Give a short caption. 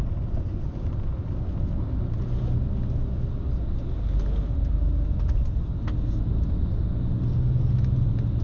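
Steady low rumble of a moving coach heard from inside the passenger cabin: engine and road noise.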